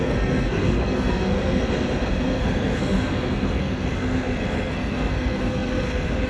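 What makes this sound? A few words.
freight train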